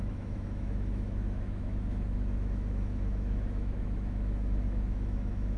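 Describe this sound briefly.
Boat's engine running steadily, a continuous low drone heard from on board.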